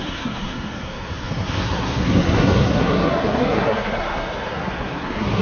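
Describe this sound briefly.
Small waves breaking and washing in over a flat rock shore, the surf swelling and easing, with wind on the microphone.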